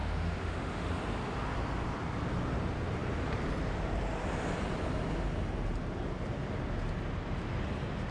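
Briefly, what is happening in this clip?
City street traffic.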